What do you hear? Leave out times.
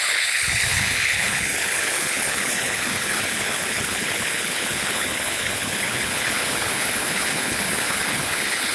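Pneumatic waste-oil extractor running on compressed air, a loud steady hiss as it draws used engine oil from the car through its suction hose into the clear chamber.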